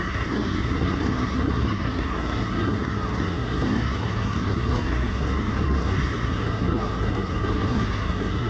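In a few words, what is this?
motorcycle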